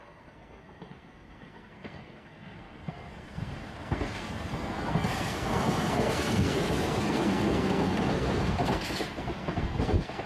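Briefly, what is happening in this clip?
Shinano Railway SR1 series electric train running through a station without stopping.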